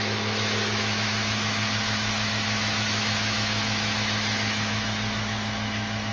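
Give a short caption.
Automatic cartridge tube plugging machine running: a steady low hum under a loud, even hiss.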